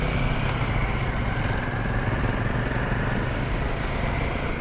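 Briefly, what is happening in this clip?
Motorcycle engine running steadily under way, heard from the bike, with a rush of wind over it.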